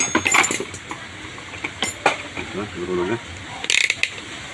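Scattered sharp clicks and crackling handling noise, clustered near the start and again about four seconds in, with a short low voice sound around three seconds; no engine is heard running.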